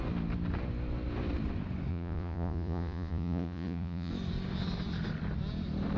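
Dirt bike engine running under the rider, its pitch rising and falling as the throttle is worked along the track.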